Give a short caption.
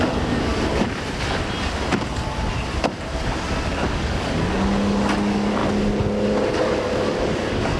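Yamaha outboard motor on a Triton bay boat running at speed through choppy water.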